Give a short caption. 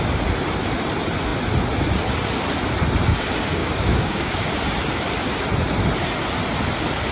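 Steady rush of water from the man-made waterfall at the head of Cheonggyecheon stream, pouring into a shallow pool.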